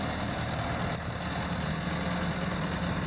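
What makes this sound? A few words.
tractor engine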